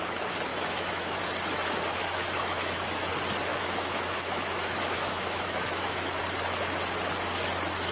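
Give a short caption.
Small creek running over rocks in a shallow riffle: a steady, even rush of water.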